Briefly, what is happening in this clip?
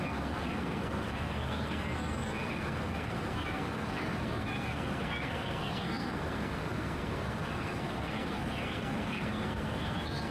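Small birds chirping over a steady rushing background noise.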